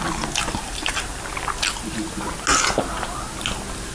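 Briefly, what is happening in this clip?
Close-up eating sounds: two people chewing noodles, with small irregular clicks of forks against ceramic plates.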